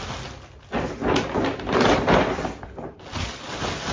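Gift wrapping and clear plastic packaging crinkling and rustling as a present is unwrapped by hand, loudest in a stretch from about a second and a half to three seconds in.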